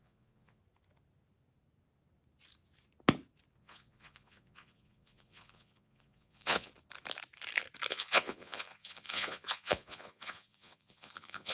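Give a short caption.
Plastic piping bags crinkling as sticky slime is squeezed and peeled out of them, with dense crackling and tearing sounds.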